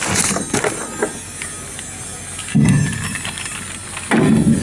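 Plastic bag crinkling and rustling as it is handled, with a few short crackles in the first second. There is a dull bump about three seconds in and another near the end.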